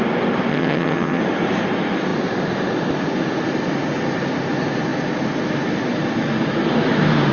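Steady road and engine noise heard inside the cabin of a moving car, swelling briefly near the end.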